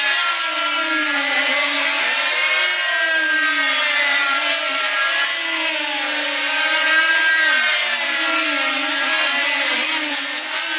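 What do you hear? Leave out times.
Five control-line combat model planes with small diesel engines running together, several engine tones layered into one continuous buzz.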